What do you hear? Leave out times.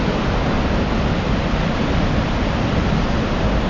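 Steady, loud rush of fast-flowing river water, even and without rhythm.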